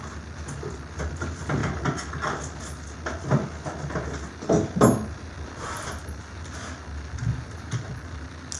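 Light rustling and scattered small clicks and knocks of hands handling a glue stick and loading it into a hot glue gun on a craft table, over a faint steady low hum.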